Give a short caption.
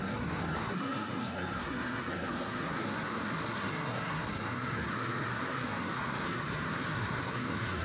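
Dam sluice water rushing and churning white over a concrete weir: a steady, even rushing noise, with wind buffeting the microphone.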